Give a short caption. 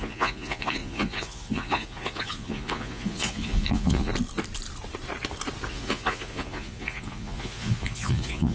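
Close-miked chewing and biting of food, with wet mouth clicks and some crunching, and scattered taps of a fork.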